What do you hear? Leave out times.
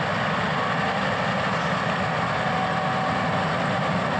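John Deere S780 combine harvesting corn: its diesel engine and threshing machinery running steadily, with a faint steady whine over the noise.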